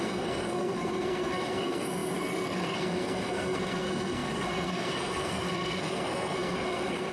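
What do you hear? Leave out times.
Long freight train of empty steel wagons rolling past close by, a loud steady rumble with the wheels squealing in several held high tones.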